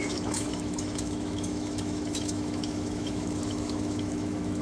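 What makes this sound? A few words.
lathe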